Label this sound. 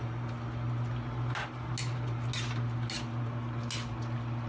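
wok stirring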